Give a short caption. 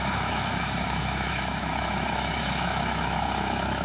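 Airbus H145 helicopter's twin turbines and main rotor running on the ground, a steady high turbine whine over the rotor noise.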